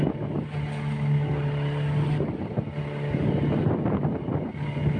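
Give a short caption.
Boat engine running at a steady speed, a constant low hum, with water rushing and splashing along the hull.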